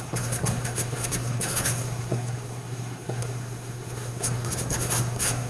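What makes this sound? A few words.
pen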